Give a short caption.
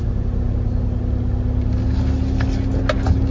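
Car engine running and low road rumble heard from inside the cabin.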